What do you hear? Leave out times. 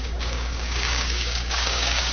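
Baseball card packs being opened and handled: a few short crinkles and clicks.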